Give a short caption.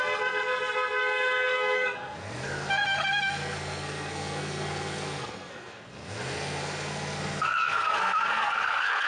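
Cars driving past with engines running and revving, and car horns honking.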